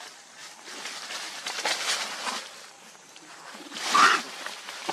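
Young long-tailed macaques scuffling and running over dry leaf litter, the leaves rustling and crunching in bursts, with a brief shrill squeal about four seconds in at the loudest moment.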